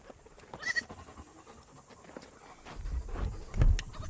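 A newborn kid goat gives one short, high-pitched bleat about a second in. A low rumble follows near the end.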